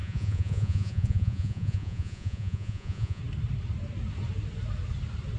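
Steady low rumble with an unsteady, fluttering level, and one short sharp sound near the end.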